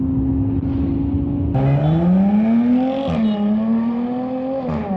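A steady engine drone heard from a moving car, then a sports car engine accelerating hard from about one and a half seconds in. Its pitch climbs and drops sharply at two upshifts, one near the middle and one near the end.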